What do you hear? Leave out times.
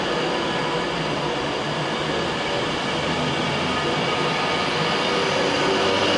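Class 390 Pendolino electric train moving past along the platform: a steady, even running sound of the wheels on the rails and the train's running gear.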